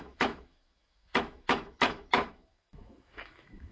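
Hammer driving nails into wooden cladding planks on a timber frame: two blows at the start, then after a short pause four more at about three a second, each a sharp knock. Softer, lighter knocks follow near the end.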